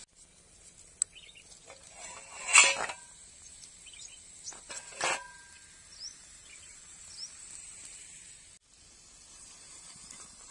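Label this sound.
frying pan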